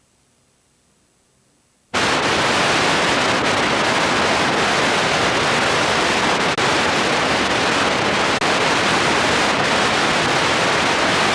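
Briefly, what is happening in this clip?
Static hiss from a blank, unrecorded stretch of videotape.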